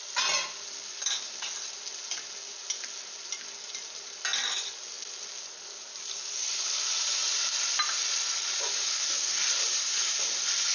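Onion, garlic and red masala sizzling in hot oil in a metal kadhai, with a metal ladle clinking and scraping against the pan. About five and a half seconds in, a liquid is poured in and the sizzling turns louder and denser.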